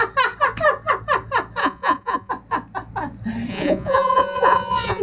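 Laughter in a quick, even run of short bursts, about five a second, then a long high wailing note held for about a second.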